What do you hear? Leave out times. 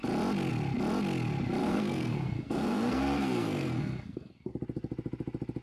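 Kawasaki Z250SL single-cylinder engine running through an aftermarket full exhaust system with a fake Akrapovic carbon muffler, its dB-killer baffle left out. It idles steadily.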